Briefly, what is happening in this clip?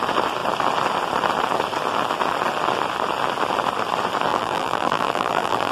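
Heavy rain pouring onto clay tile roofs, a steady, even hiss that doesn't let up.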